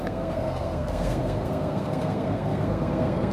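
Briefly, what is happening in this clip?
Mercedes-Benz O530G Citaro articulated bus heard from inside the cabin while under way: a steady low engine and drivetrain drone, with transmission whines gliding up and down in pitch as the bus speeds up and slows.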